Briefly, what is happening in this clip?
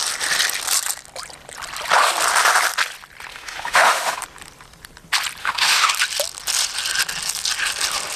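Water sloshing and trickling as a woven basket of small freshwater clams is swirled and rinsed by hand in a river, with the shells rattling against each other in uneven surges.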